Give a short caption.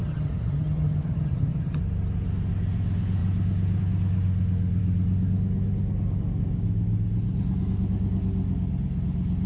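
Nissan Titan's V8 running through a newly fitted budget cat-back exhaust with new catted mid-pipes: a steady, deep, even rumble with no rasp.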